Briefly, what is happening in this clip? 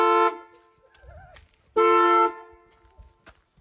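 Car horn honking in a slow, regular pattern.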